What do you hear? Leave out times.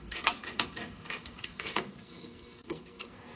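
Irregular small clicks and scrapes of a screwdriver and fingers working the mounting screws and nuts of a motorcycle's chrome front fender tip light.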